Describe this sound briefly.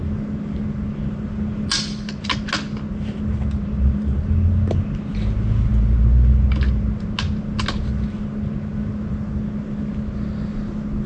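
Sharp shots from a .22 rimfire rifle.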